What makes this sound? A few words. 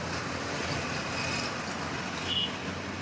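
traffic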